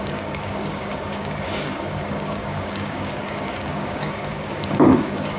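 Budgerigars pecking and husking seed from a steel bowl: a soft patter of small clicks over a low steady hum. About four and a half seconds in, one loud, short thump.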